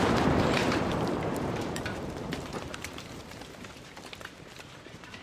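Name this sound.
explosion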